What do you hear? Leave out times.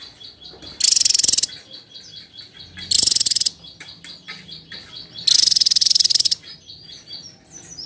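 Javan tesia calling.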